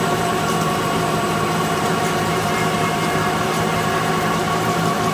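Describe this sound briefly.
TOS WD-130 CNC floor-type horizontal boring mill running as its spindle cuts a large steel weldment, giving a steady whine over a low hum and a hiss.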